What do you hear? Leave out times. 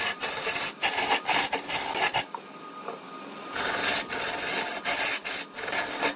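Long-handled turning chisel cutting into a large log spinning on a wood lathe: a continuous rasping scrape as shavings spray off, broken by many very short gaps.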